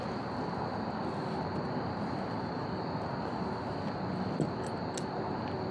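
Steady high-pitched trill of singing insects over a faint background hiss, with one short knock about four and a half seconds in and a smaller click just after.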